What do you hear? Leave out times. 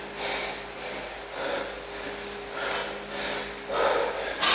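A 60 kg barbell loaded with rubber bumper plates is set down on a rubber floor mat, rep after rep of deadlifts.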